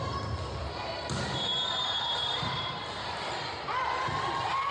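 A volleyball is struck sharply about a second in, with voices and court noise going on throughout.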